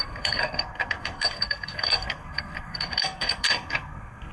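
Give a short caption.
Irregular metal clicks and clinks, some with a short high ring, as an aluminium camshaft alignment tool is worked onto the camshafts of a BMW S63 V8 cylinder head to check the cam timing.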